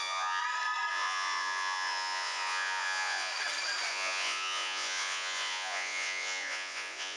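Crowd cheering and applauding, with several long high whoops and shouts held over the clapping; it dies down near the end.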